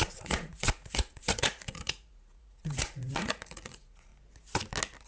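Tarot deck shuffled by hand: a quick run of crisp card-edge slaps for about two seconds, a pause, then a few more slaps near the end.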